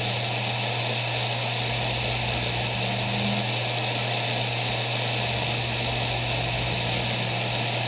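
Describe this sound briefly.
Maxtor MaXLine Plus II 7Y250M0 three-platter 7200 rpm hard drive spinning steadily at speed.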